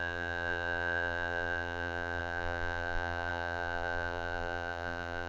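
A struck meditation bell rings on in one long, slowly fading tone with a slight downward drift in pitch.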